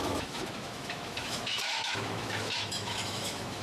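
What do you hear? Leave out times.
Cooking at a street-food steak stall: metal utensils and pans clank irregularly over a steady sizzle of frying.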